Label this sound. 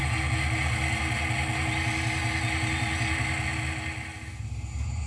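model train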